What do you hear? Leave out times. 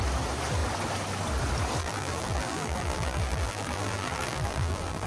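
Steady rushing of floodwater, with wind buffeting the microphone in irregular low thumps.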